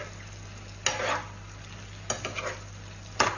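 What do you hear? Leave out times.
A spatula stirring and scraping through saucy Manchurian balls in a nonstick frying pan.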